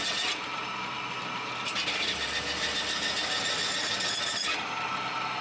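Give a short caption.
A drill press running with a steady motor hum while its bit cuts into a metal trailing arm, drilling out a hole. The cutting comes in four passes, each with a harsh high-pitched hiss and squeal, and the motor runs on between them.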